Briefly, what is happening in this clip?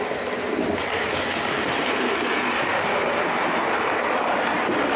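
00-gauge model GWR autotrain (small tank engine with autocoaches) running along its track, a steady rattling clatter of wheels on rail.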